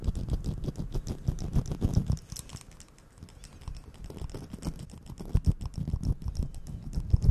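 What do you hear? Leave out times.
Hand hair clippers clicking in quick runs of snips, worked right against the microphone's fur cover so the clicks come with a low rustling rumble.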